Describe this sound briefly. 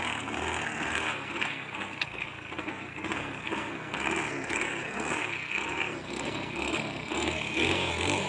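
Hero Honda Splendor's single-cylinder four-stroke engine running on hand sanitizer fed into its air intake.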